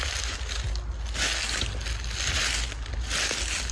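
Footsteps crunching on dry forest floor, one step roughly every second.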